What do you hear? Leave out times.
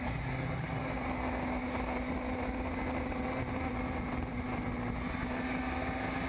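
Suzuki RG500's two-stroke square-four engine heard from the rider's seat at race pace, its pitch climbing and falling with the throttle and breaking sharply a few times at gear changes.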